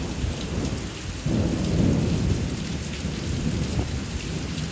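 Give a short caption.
Heavy rain falling steadily on a brick patio and plants.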